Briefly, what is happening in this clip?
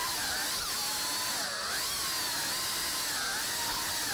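FPV racing quadcopter's brushless motors and propellers whining loudly, heard from the onboard camera.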